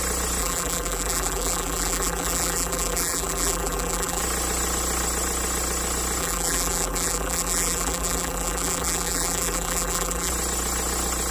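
BMW engine idling steadily with a steady high squeal from the accessory drive belt, the cold-weather squeal that the owner says could come from the V-belt or from its tensioner pulley.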